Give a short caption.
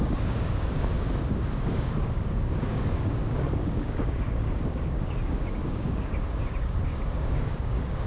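Steady wind noise buffeting the microphone of a camera on a moving bicycle.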